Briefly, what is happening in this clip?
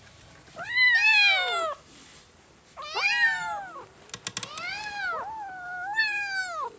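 A cat meowing over and over.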